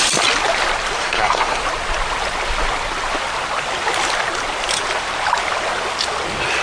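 River water rushing steadily over a shallow riffle, with a few brief clicks and rustles on top.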